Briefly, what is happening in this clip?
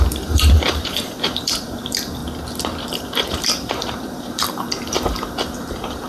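Close-up chewing of crisp fresh cucumber, with crunches and many small mouth clicks.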